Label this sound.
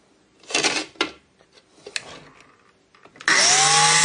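mitre saw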